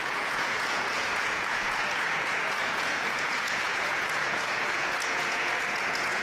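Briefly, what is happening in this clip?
Audience applauding steadily, greeting a dog as it is called out in the judging ring.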